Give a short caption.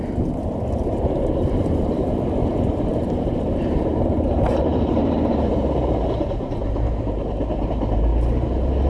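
Steady, rumbling roar of a burning wildfire area, fire and wind noise mixed with vehicle engine noise.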